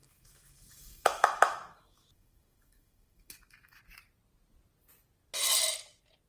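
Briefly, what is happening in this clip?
Small plastic toys and topping containers handled over a tray of slime, with sprinkles poured from a cup onto the slime.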